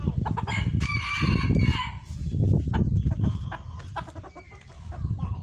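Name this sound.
rooster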